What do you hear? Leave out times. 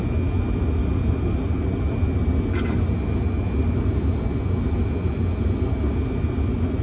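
Steady cockpit noise of a Fokker 100 on approach with the gear down: a dense low rumble of airflow and Rolls-Royce Tay turbofans.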